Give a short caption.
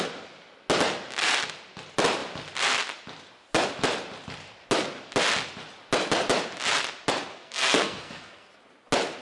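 Consumer firework battery (cake) firing a volley of shots into the sky.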